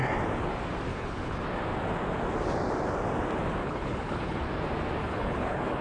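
Steady rush of water pouring through a dam's gates.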